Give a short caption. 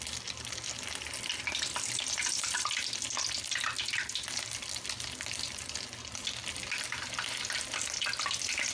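Shrimp toast squares deep-frying in hot oil in a wok: a steady crackling sizzle.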